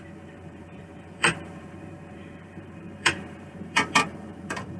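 A spoon knocking against a nonstick skillet while meat sauce is scooped out. There are five sharp knocks: one about one and a half seconds in, one a little past three seconds, then three in quick succession near the end.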